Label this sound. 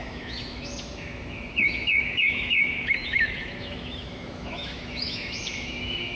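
bird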